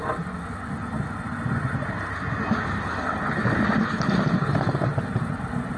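Cars of a work train rolling directly overhead, steel wheels clattering on the rails, with a louder run of sharp clicks about three and a half to four and a half seconds in as a wheelset passes.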